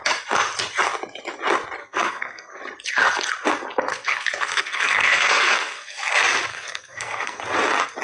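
Close-miked crunching and chewing of hard frozen layered ice: a quick run of sharp, crisp crunches, then a longer, louder stretch of dense crunching a little past the middle as a big bite is ground up.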